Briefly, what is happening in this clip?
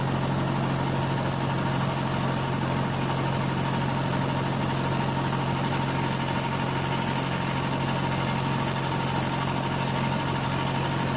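Wheel Horse D-series garden tractor's engine running steadily under load, driving its front-mounted snowblower as it throws snow, with a steady high whine over the engine hum.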